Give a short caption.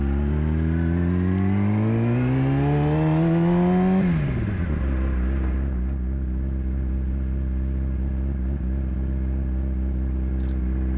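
Sport motorcycle engine, heard close from a camera mounted on the bike, running at low speed through the paddock.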